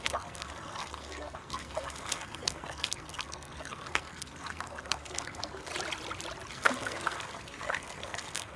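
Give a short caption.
Shallow river riffle flowing and trickling steadily, with small splashes and crackles and a few sharper clicks.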